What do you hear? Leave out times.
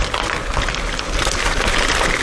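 Noise of a bicycle being ridden, picked up by a bike-mounted action camera.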